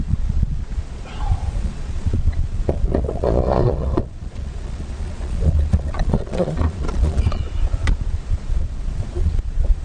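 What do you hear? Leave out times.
Wind buffeting the microphone, a continuous low, gusting rumble, with brief muffled snatches of voices now and then.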